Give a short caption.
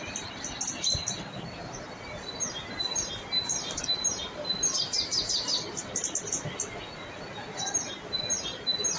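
Dawn chorus of several small songbirds chirping and singing.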